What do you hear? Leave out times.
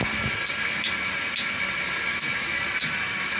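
Thin stream of water running from a tap into a bathroom washbasin, a steady hiss.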